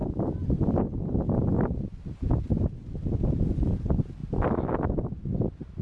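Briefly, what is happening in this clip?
Wind buffeting a handheld camera's microphone.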